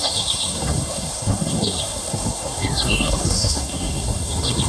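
Small birds chirping in quick groups of three or four short notes, repeating every second or so, over soft thuds of a kitchen knife slicing a green vegetable on a wooden cutting board.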